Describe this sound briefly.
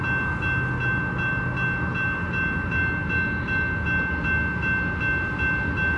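Railroad grade-crossing warning bell ringing in a fast, even rhythm.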